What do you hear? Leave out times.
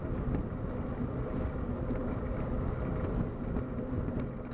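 Steady rumble and wind noise picked up by a bicycle-mounted camera while riding, with road traffic passing.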